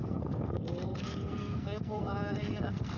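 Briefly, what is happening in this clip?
Steady low rumble of a bamboo-outrigger fishing boat under way at sea, with wind buffeting the microphone.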